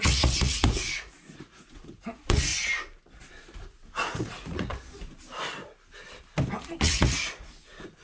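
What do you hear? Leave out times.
Gloved punches thudding against a homemade mook jong (wing chun wooden dummy) in a series of short flurries, with sharp hissing exhales on the strikes.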